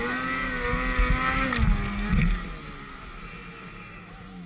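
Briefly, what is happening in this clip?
Snowmobile engine revving hard while the sled ploughs through deep powder.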